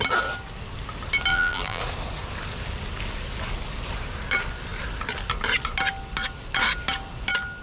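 Beef heart pieces in masala being stirred in a thick metal uruli over a steady sizzle. The utensil repeatedly knocks and scrapes against the pot, and each knock leaves a short metallic ring. The knocks come in bursts, thickest in the second half.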